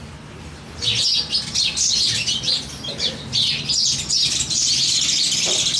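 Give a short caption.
A flock of house sparrows chirping nonstop, many high calls overlapping.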